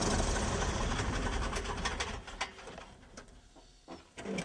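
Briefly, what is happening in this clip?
Small two-seat bush plane's engine and propeller running as it taxis on a gravel bar.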